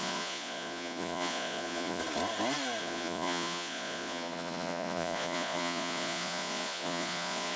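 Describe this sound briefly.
Stihl MS 192 TC top-handle chainsaw's two-stroke engine running just after a warm start on a test run. It is revved up and down again and again in short throttle blips.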